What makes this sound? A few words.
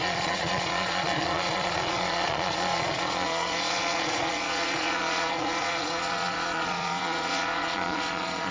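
tractor engine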